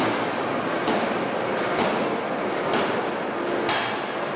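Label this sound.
forging hammer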